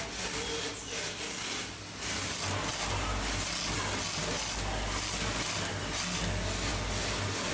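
High-head (post-bed) industrial sewing machine stitching a wig cap in short start-stop runs, about one or two a second, with a steady low motor hum joining about two and a half seconds in.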